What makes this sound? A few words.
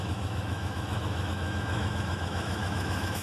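freight train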